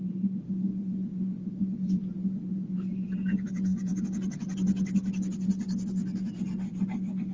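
Colored pencil shading on paper, faint: rapid, even back-and-forth strokes starting about three seconds in, laying blue over another colour, over a steady low hum.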